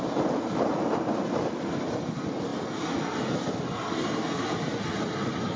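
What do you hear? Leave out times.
Boeing 777-300ER's GE90 turbofan engines running steadily at low taxi thrust as the airliner rolls by: an even jet noise with a faint held tone underneath.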